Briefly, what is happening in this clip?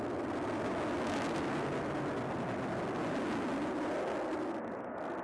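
Sukhoi Su-35 fighter jet's twin engines heard from the ground as it flies overhead.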